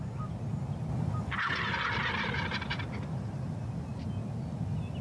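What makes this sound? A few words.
wild turkey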